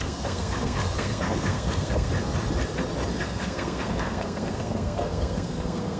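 Steam locomotive B25 03, a 1902 Esslingen rack-and-adhesion tank engine, moving off under steam: a steady hiss of steam with a run of light knocks and clatter from its running gear.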